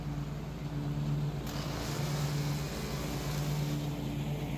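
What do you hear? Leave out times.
Ariens Ikon Envy zero-turn mower engine running steadily at mowing speed, with a low drone that wavers slightly.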